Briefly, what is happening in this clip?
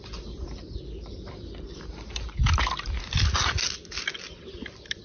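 Toy cars being handled.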